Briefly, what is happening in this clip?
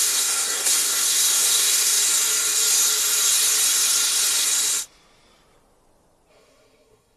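Large circular saw blade cutting a log: a loud, steady hiss with a faint whine.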